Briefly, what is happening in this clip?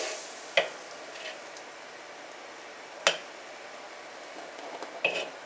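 Metal wok spatula stirring and scraping thick curry sauce around a black wok, in irregular strokes with sharp metal clicks where the spatula strikes the pan, over a faint sizzle of the simmering sauce.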